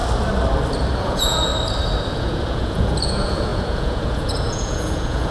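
Basketball shoes squeaking on the hardwood court floor now and then, short high chirps, some sliding in pitch, over the steady background noise of a large gym hall.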